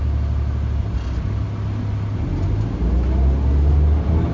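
A New Flyer D40LF transit bus's Cummins ISL diesel engine, heard from inside the cabin, idles with a steady low hum. About three seconds in it revs up, its pitch rising as the bus pulls away from a stop.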